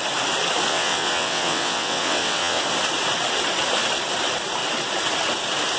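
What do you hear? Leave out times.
Small waterfall pouring over boulders and splashing onto the rocks below: a steady rush of falling water.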